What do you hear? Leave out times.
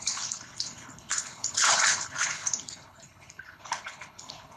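Water splashing as young macaques wrestle and thrash in a shallow stream, coming in irregular bursts.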